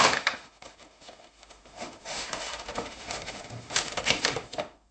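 Cardboard Funko Pop box being opened and its clear plastic insert pulled out: rustling and crackling of card and plastic in about three bursts, the loudest at the start.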